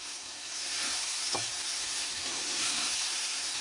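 Chopped onions and freshly added tomatoes sizzling in hot oil in a pot while being stirred with a wooden spoon, with a single knock of the spoon against the pot about one and a half seconds in. The sizzle grows louder about a second in and cuts off just before the end.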